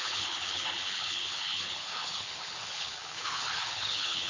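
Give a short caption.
Handheld electric disc sander running against the wood of a door frame, its high whine dipping briefly as it is pressed on and easing off again.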